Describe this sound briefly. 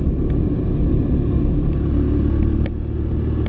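Cafe-racer motorcycle engine running steadily under way.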